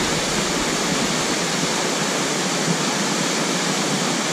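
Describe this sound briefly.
Waterfall and the strong mountain stream below it rushing steadily.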